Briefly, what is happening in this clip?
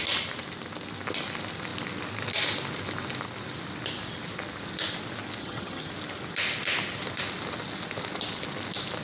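Fish simmering in soy sauce in a metal wok, with a steady sizzle and bubble.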